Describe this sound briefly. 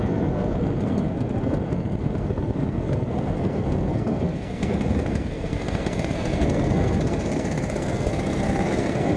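Paramotor engine and propeller running steadily in flight.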